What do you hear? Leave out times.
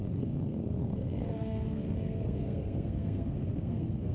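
Triumph Thruxton's parallel-twin engine running at road speed under a steady rush of wind.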